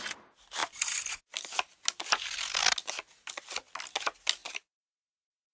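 A run of short, sharp clicks and taps, irregular at about three to four a second, that stops abruptly about four and a half seconds in.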